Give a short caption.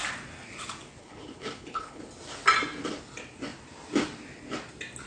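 A person biting and chewing crunchy food.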